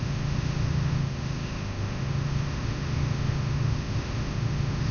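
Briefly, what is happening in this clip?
A young kitten mewing faintly a couple of times, thin and high, over a steady low droning hum.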